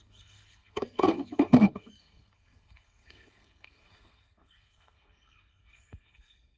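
Ducks quacking: a loud cluster of several quacks about half a second in, over faint yard background.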